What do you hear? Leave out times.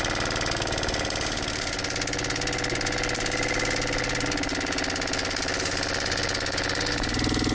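Mamod Minor 1 toy steam engine running flat out on its own, uncontrolled: a steady whirring of the little engine and flywheel over a constant hiss of steam, with excess steam blowing off.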